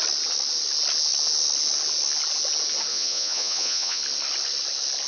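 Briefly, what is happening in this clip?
A steady, high-pitched insect chorus, with small splashes and trickling as hands push floating algae through shallow pond water.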